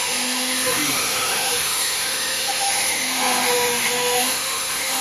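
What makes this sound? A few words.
power tool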